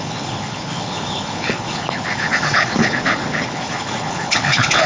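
Cocker spaniel panting in quick, faint breaths that start about two seconds in and grow louder near the end, with a single sharp click about two seconds in.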